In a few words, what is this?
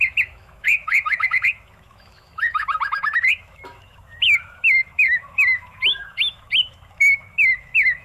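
white-rumped shama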